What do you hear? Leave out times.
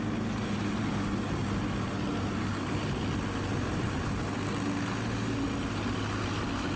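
Tractor engines and a trailed forage harvester running steadily under load while chopping maize, a constant low engine hum over a noisy whir.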